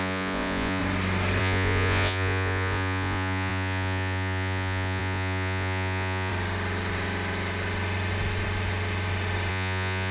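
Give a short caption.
Saab 9-3 diesel engine running steadily at a held raised idle of about 2000 rpm while carbon-cleaning fluid is sprayed into the intake ahead of the turbo.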